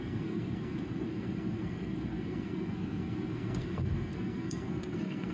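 A steady low whir, with one sharp knock a little past halfway and a light clink just after as wooden chopsticks go into a ceramic bowl to stir a soy-sauce and starch mixture.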